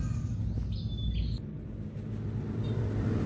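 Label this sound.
bird, vehicle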